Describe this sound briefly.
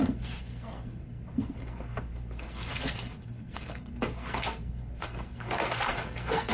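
Irregular crinkling of foil wrapping and rustling, tapping and sliding of cardboard card boxes as they are handled and opened, in scattered flurries with a few sharper clicks, over a faint steady hum.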